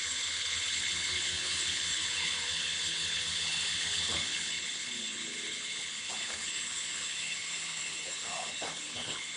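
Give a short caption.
Toy coaxial RC helicopter in flight: its small electric rotor motors give a steady high-pitched whine over a low hum from the spinning blades.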